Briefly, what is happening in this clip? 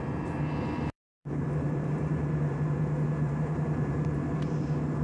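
Airbus A320 jet engines heard from inside the passenger cabin: a steady drone with a low hum and a few steady tones.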